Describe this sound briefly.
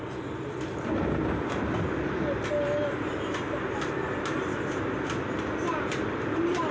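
Indistinct chatter of passengers inside a stopped subway car, children's voices among them, over the train's background noise.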